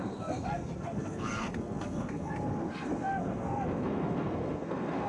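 Wind rumbling steadily on the microphone, with scattered shouts and chatter from spectators over it.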